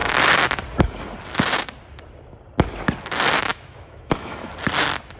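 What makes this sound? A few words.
fireworks cake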